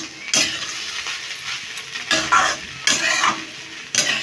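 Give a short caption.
Spatula stirring and scraping poha (flattened rice) with vegetables around a metal kadai in irregular strokes, with a couple of sharp clinks, over a faint sizzle of frying.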